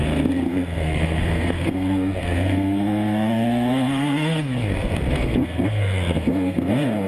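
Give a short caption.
2013 KTM 125 SX two-stroke single-cylinder engine under hard riding, its pitch repeatedly climbing as it is revved and dropping at gear changes and off the throttle.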